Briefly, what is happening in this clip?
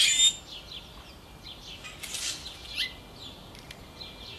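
Small songbirds, house finches and sparrows, chirping.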